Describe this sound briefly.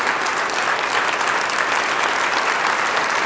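Congregation applauding.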